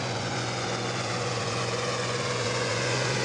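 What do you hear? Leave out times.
Farm tractor's diesel engine held at full throttle under heavy load while pulling the weight sled, the steady engine note growing louder as it comes down the track.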